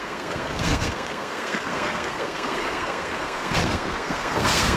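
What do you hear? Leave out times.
Fast river water rushing over a stony riffle.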